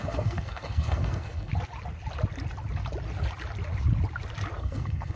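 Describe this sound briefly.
Wind buffeting the microphone in an uneven low rumble, with small waves lapping and splashing against shoreline rocks.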